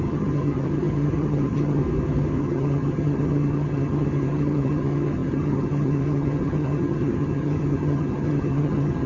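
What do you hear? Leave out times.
Steady drone of a passenger airliner heard from inside the cabin in flight: engine and airflow noise with a strong low hum, unchanging throughout.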